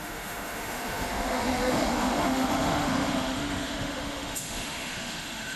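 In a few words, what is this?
passenger train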